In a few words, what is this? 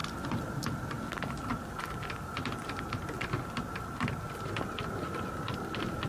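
rain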